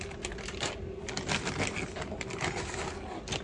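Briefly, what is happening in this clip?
Irregular light clicks and taps, dozens of them at no steady rhythm, over a steady low hum.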